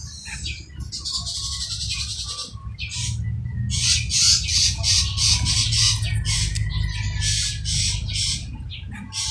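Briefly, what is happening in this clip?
A rooster crowing in the background.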